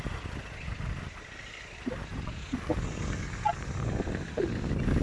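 Wind buffeting a phone microphone in gusts, heard as an uneven low rumble, with a few faint short calls scattered through it.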